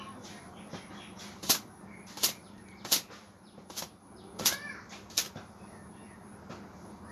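Long wet hair being whipped and flicked by hand to shake the water out, making about six sharp swishing snaps in quick succession from about one and a half seconds in.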